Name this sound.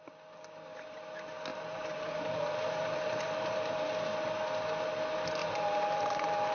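machine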